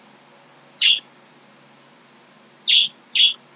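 A small bird chirping: a few short, high chirps, one about a second in and a quick pair near the end.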